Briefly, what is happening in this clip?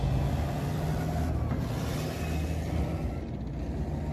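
Tracked armoured vehicle driving past close by, its engine running steadily.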